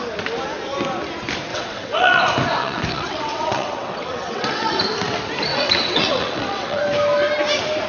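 Futsal ball being kicked and bouncing on a wooden sports-hall floor, with players and spectators shouting in the echoing hall; a loud shout comes about two seconds in and a sharp single thud about five and a half seconds in.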